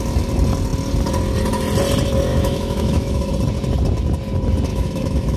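Motorcycle engine running steadily at low speed, with wind buffeting the microphone.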